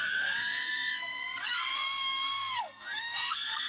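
Several banana boat riders screaming together in long, high-pitched, overlapping shrieks, in waves with a short break about three seconds in.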